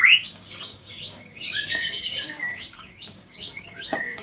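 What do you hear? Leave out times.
White-rumped shama and oriental magpie-robin chirping and calling in short repeated notes.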